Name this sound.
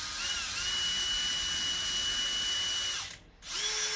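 drill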